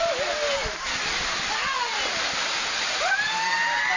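Waterfall pouring onto rock, a steady loud rush of falling water, with several voices calling out over it now and again.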